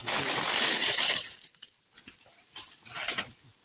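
Dry leaf litter and twigs crunching and rustling underfoot as people move through forest undergrowth: one long loud stretch of crunching, then a shorter, quieter one near the end.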